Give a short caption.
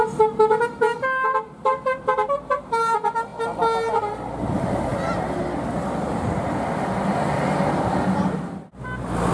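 Bus telolet horns, a set of multi-tone air horns played from a DAV telolet module, sounding a fast tune of short stepped notes.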